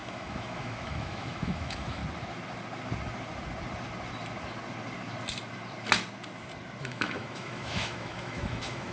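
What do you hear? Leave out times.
Scattered clicks and light knocks of a screwdriver against the plastic and metal parts of a copier fuser unit as it is taken apart, over a steady low background hum.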